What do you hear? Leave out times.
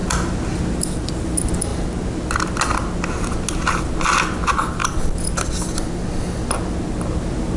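Small screws being turned into a metal 2.5-inch drive caddy with a small screwdriver.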